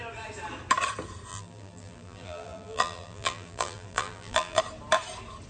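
Metal spoon clinking and scraping against a plate while eating: a sharp clink about a second in, then a quick run of about seven clinks as food is scooped up near the end.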